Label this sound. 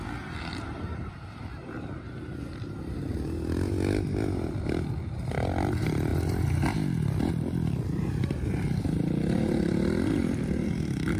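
dirt bike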